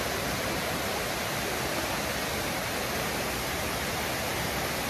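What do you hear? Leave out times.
Fukiware Falls, a wide, low waterfall on the Katashina River, rushing steadily over its rock ledge, heard up close.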